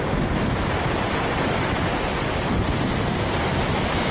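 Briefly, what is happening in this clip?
Surf breaking and washing up a beach, with wind buffeting the microphone.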